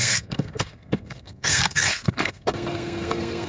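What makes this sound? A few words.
CNC router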